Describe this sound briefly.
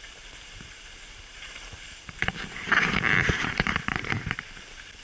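Skis scraping and hissing over packed snow on a downhill run. Louder scraping surges come during turns.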